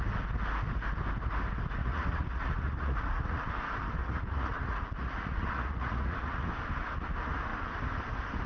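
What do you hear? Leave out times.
Exhaust note of a Honda Legend KB1's 3.5-litre V6, heard at the muffler of the moving car. It is a loud, continuous low drone that steps up in pitch a couple of times as engine speed changes, mixed with wind noise on the microphone and road noise.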